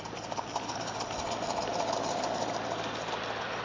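Regner live-steam garden-railway model of a Saxon VII K narrow-gauge locomotive hauling freight wagons past, with the wheels clicking rapidly over the track. It grows louder as the train draws near.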